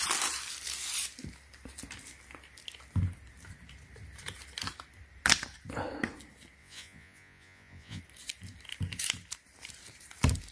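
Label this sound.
plastic wrapping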